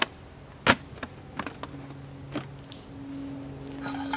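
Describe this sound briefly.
Stainless-steel folding camping grill being assembled: metal clinks and clicks as the wire frame is unfolded and thin steel panels are slid and slotted into it, with short scraping rustles of sheet metal.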